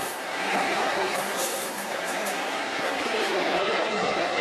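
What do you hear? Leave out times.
A freight train of tank wagons, hauled by two electric locomotives, rolling past close by at speed. The wheels run loudly and steadily on the rails.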